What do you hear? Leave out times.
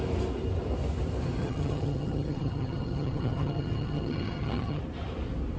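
Hiroden streetcars running on street track.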